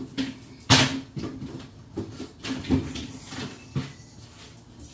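Household knocks and clatter, as of a cupboard being opened and things inside it being handled: one sharp knock about a second in, then lighter knocks about once a second.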